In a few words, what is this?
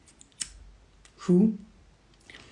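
woman's voice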